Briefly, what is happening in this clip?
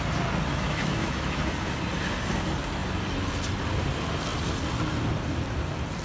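Steady road traffic rumble.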